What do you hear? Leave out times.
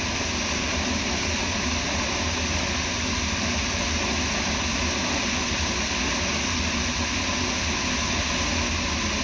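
Sonex light aircraft's engine and propeller running steadily in flight, heard from a camera mounted under the wing: a loud, unchanging drone with a steady whine over a rush of noise.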